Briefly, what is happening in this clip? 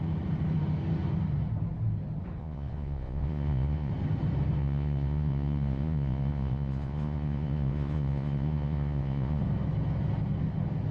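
Articulated city bus's engine and drivetrain running under way, heard from inside the passenger cabin: a steady low drone that dips briefly a few times as the load changes.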